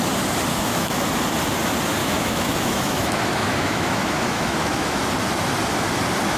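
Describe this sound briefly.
White-water river rapids rushing over rocks: a steady, loud, unbroken rush of water.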